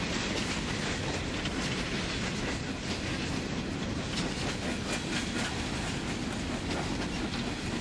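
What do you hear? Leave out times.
Union Pacific coal train's hopper cars rolling steadily past, a continuous rumble and clatter of steel wheels on the rails.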